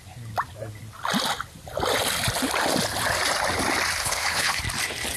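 Water sloshing and splashing around a Newfoundland dog wading in shallow water. It starts faintly about half a second in and becomes a steady, crackly wash from about one and a half seconds in.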